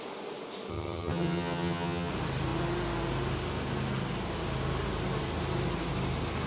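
Honeybees buzzing on an open brood frame, the buzz jumping abruptly louder about half a second in and then holding steady, with a thin steady high whine above it.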